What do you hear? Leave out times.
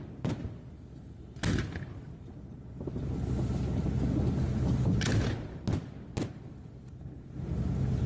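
Aerial fireworks shells bursting in quick, irregular succession: about fifteen sharp bangs, with stretches of rolling rumble and crackle between them.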